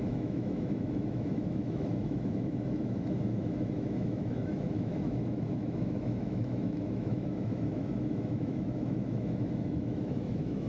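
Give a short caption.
Steady cabin noise of a jet airliner in its climb after takeoff: engine and airflow noise, even and unchanging, heard from inside the cabin.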